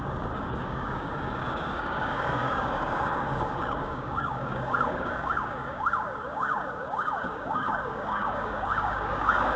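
Fire engine siren sounding in a fast up-and-down yelp, coming in about halfway through over the steady road and engine noise of the car that carries the dashcam.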